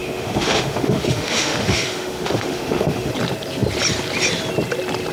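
Scattered small knocks and clicks of fishing tackle being handled in a small boat, over a faint steady hum and wind on the microphone.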